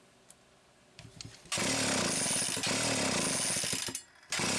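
Homelite 360 chainsaw engine being turned over for an ignition test with the spark plug out in a tester, a loud fast rattle starting a little under two seconds in, breaking off briefly about four seconds in and starting again. The ignition is arcing audibly while no spark shows at the test plug: a poor contact somewhere in the makeshift test leads.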